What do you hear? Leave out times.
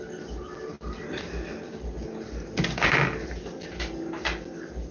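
A serving spoon scooping cooked penne out of a plastic colander and dropping it into a pot, with a few soft knocks and clatters of spoon against pot and colander.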